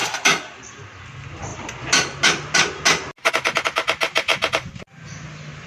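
Hammer blows on a steel punch set against the steering-stem nut of a Honda XR150 while its steering-head bearing is being replaced: sharp, ringing metal-on-metal strikes. Two sets of four separate blows come first, then a fast even run of about a dozen taps at roughly nine a second that stops abruptly.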